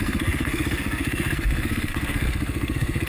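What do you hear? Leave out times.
Kawasaki KLX450 dirt bike's single-cylinder four-stroke engine running at low, steady revs, with a couple of sharp clicks.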